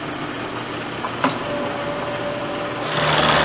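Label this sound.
milling machine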